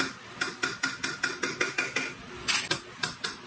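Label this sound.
hammer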